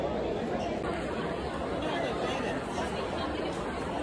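Crowd chatter: many voices talking at once in a steady, unbroken babble.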